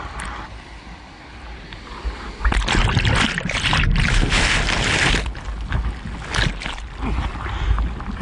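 Surf water sloshing around a GoPro in the sea. About two and a half seconds in, a loud rush of churning whitewater sounds as a breaking wave takes the camera under, followed by scattered splashes as it resurfaces.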